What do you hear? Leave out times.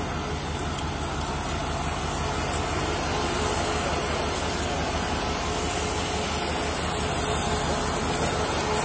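Ambulance engine idling close by, a steady rumble with a faint steady hum.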